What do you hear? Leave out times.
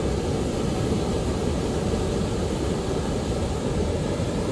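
A motor running steadily over a heavy rushing noise.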